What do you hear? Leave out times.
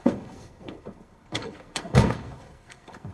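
Car door being opened as the driver gets out: a series of separate clunks and thuds.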